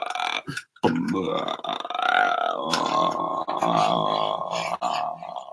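A man's wordless vocal improvisation: low, guttural held voice sounds sung into a close microphone, one short and one long, with a brief break about a second in and the pitch swelling up and back down in the middle of the long one.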